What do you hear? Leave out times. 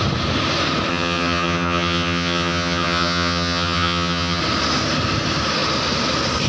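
Steady road noise of moving traffic, heard riding close behind and beside a Mercedes-Benz intercity coach: engine drone and wind rush with a steady high hum.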